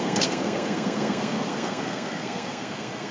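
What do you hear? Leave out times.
Steady loud rumble of engines and wheels inside an Airbus airliner's cockpit during the landing rollout.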